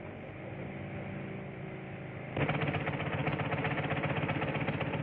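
A motor vehicle engine idling steadily. A little over two and a half seconds in, a louder engine sound cuts in, running with a fast, even putter.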